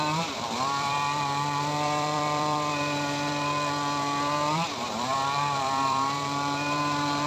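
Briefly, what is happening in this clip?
Homemade circular saw ripping a mahogany slab lengthwise, running with a steady hum. Its pitch sags and recovers again and again as the blade bites into the wood under load.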